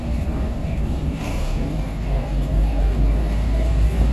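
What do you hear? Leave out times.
Scania DSC9 diesel engine of a Scania L94UB city bus running, heard from inside the cabin near the rear.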